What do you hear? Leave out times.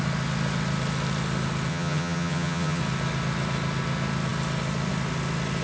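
Kawasaki engine on a DR brush cutter running steadily on its newly replaced carburetor.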